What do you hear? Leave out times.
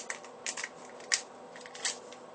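Taurus PT92 9 mm pistol being handled.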